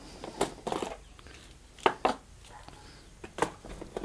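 Irregular light knocks and clicks, about half a dozen spread over a few seconds, of small hard objects being picked up and set down.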